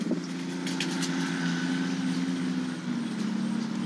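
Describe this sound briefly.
A motor engine running steadily with a low, even hum.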